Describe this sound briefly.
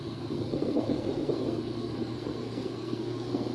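A vehicle's steady low hum while driving along a road, under an uneven rumble of wind buffeting the microphone.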